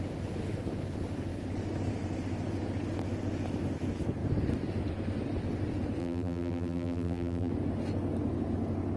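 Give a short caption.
A sailboat's Yanmar inboard diesel running at a steady cruising speed, a constant low drone, with water rushing along the hull and wind noise.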